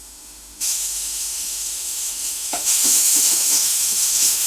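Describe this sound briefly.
Onions frying in oil in an aluminium kadai with paste just added.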